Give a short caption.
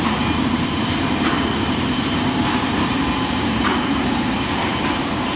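Automatic straight-line folder gluer running, with a steady mechanical noise of belts and rollers and a regular high ticking.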